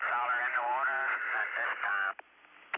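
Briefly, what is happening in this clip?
Radio voice transmissions over a narrow, hissy channel, too garbled to make out.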